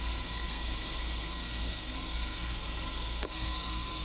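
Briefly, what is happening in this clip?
Long Island Rail Road M7 railcar toilet flushing.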